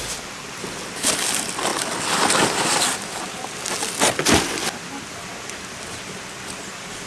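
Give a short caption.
Hands digging and rustling in a mulched garden bed, with scattered scraping sounds and a few sharp clicks.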